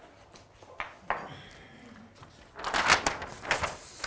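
Large flipchart paper sheet being lifted and flipped over the top of the easel, rustling and crackling for about two seconds, after a couple of faint knocks.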